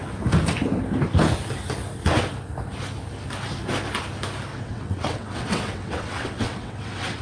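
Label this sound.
dishwasher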